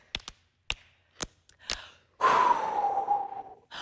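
Four sharp clicks about half a second apart, then a woman blowing a long breathy 'whooo' that slides down in pitch, a mouth imitation of the wind.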